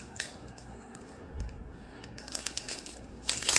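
Small clear plastic zip bags of diamond-painting drills crinkling as they are handled, with scattered light ticks and a louder crinkle near the end.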